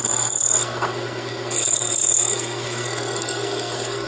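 Vertical milling machine running with a steady hum while an extended-length quarter-inch end mill bores into an aluminum clutch basket casting. The cut gives two spells of high-pitched squeal, one at the start and one about two seconds in.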